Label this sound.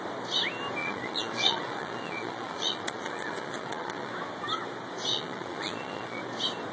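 finch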